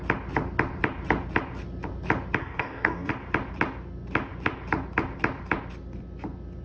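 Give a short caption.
Chef's knife slicing an onion on a plastic cutting board.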